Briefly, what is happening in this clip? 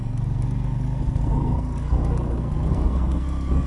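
Suzuki GS150 single-cylinder four-stroke motorcycle engine running steadily while the bike rides along.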